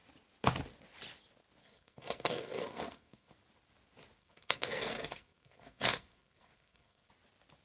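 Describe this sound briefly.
Folding pocketknife cutting through packing tape on a cardboard box, in irregular short scratchy strokes, with a few longer ripping sounds as the tape and cardboard are torn open.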